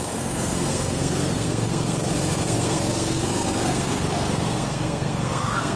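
Steady outdoor background noise with faint, distant people's voices.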